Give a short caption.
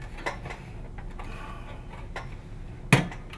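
Clicks and light knocks of plastic as the inner panel of a Frigidaire FPMO227NUFA microwave oven door is worked free of the outer panel. A few sharper clicks stand out among the softer handling.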